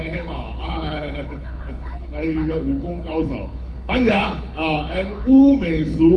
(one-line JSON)
{"title": "石城復興宮, Dongshi Dist., Taichung City - Community party", "date": "2017-11-01 19:53:00", "description": "Community party, traffic sound, Binaural recordings, Sony PCM D100+ Soundman OKM II", "latitude": "24.29", "longitude": "120.79", "altitude": "290", "timezone": "Asia/Taipei"}